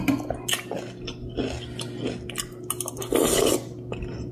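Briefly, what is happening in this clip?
Close-up chewing and crunching of soup with crisp wonton strips.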